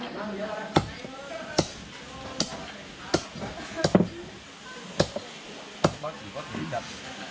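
A cleaver chopping crispy-skinned roast pork on a chopping board: about eight sharp, separate chops, roughly one a second, with two in quick succession around the middle.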